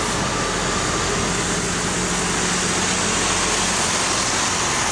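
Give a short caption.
Convoy of heavy diesel trucks driving past one after another, their engines running steadily at low road speed, one engine note giving way to the next as each truck passes.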